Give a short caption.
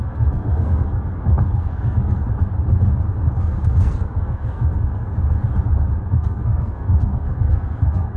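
Steady low road and tyre rumble of a 2024 Toyota RAV4 Limited driving along, with a few faint clicks.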